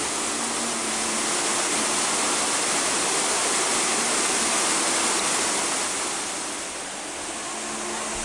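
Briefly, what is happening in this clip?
White-water rapids of the Doubs river rushing over boulders.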